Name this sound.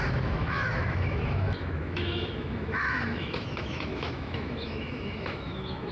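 crow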